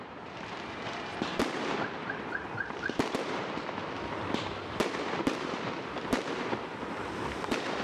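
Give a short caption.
Aerial fireworks going off in a dense barrage: a rapid, unbroken run of sharp bangs over continuous crackling from bursting shells.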